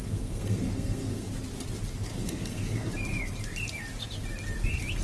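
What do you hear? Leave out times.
Low, continuous rumble of distant thunder rolling.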